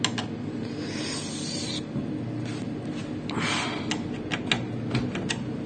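Screwdriver turning out the mounting screws of an HP LaserJet P1005's main circuit board, metal scraping on metal: two brief rasping rubs, about one second and three and a half seconds in, among scattered light clicks.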